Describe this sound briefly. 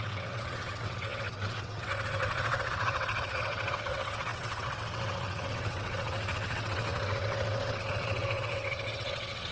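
Scroll saw running and cutting through a stack of layered hardwood boards, a steady motor hum under the blade's rasping.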